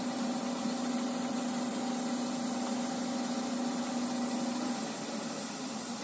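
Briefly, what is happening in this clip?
Vishal 435 combine harvester running steadily while unloading wheat grain through its auger.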